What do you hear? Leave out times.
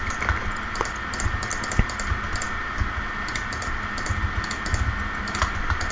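Computer keyboard keys tapped at irregular intervals while shortcuts are entered, each a short sharp click, over a faint steady high hum.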